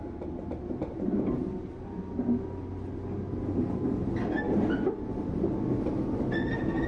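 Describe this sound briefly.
JR 115 series electric train's MT54 traction motors whining under power, the pitch climbing steadily as the train gathers speed. Sharp clacks of the wheels over rail joints and points come through it.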